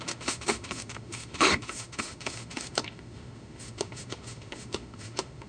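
Trigger spray bottle of wet water squirting in many quick, short bursts, with one longer, louder spray a little under two seconds in, wetting ground foam scenery.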